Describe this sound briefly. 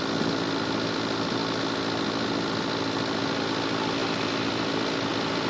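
Car engine idling steadily close by, over a light hiss of background traffic.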